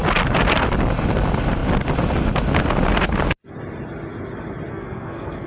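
Heavy wind buffeting the microphone on a moving motorcycle, with a loud low rumble. About two-thirds of the way in it cuts off sharply and gives way to a quieter, steady drone of a car moving along the road, heard from inside the cabin.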